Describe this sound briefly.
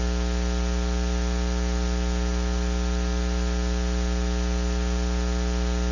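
Steady electrical mains hum with faint hiss, the only sound in a near-silent stretch.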